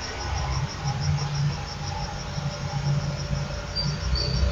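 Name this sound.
insect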